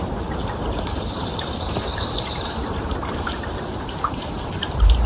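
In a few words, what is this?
songbird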